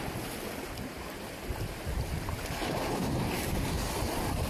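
Wind buffeting the microphone over the sound of sea waves washing, with a louder rush about three seconds in.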